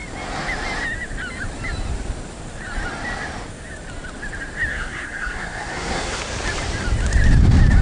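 A flock of geese calling, many overlapping honks from a distance. A low rumble comes in near the end and is the loudest part.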